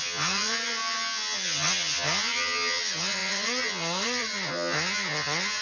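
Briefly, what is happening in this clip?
Two-stroke chainsaw cutting into a large tree trunk behind the felling notch. Its engine pitch dips and recovers over and over as the chain bogs down in the wood.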